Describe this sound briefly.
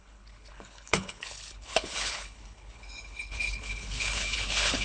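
Kitchen clatter: dishes and utensils clinking, with two sharp knocks.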